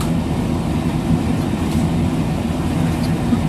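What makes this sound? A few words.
spatula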